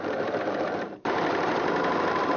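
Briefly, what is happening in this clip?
Bernina 1150MDA overlocker (serger) sewing a rolled hem on a soft cotton test strip.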